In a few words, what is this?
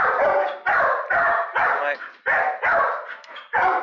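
dog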